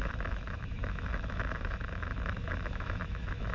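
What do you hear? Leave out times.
Boeing 737-800's CFM56-7B turbofan engines heard from inside the cabin.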